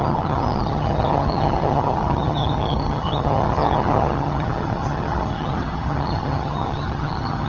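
Outdoor ambience: a steady rushing background noise with uneven low rumbling, and faint, scattered high chirps and twitters of small birds.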